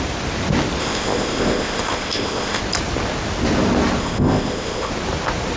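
Eating by hand: scattered sharp smacks and clicks of open-mouthed chewing, with fingers mixing rice on a steel plate.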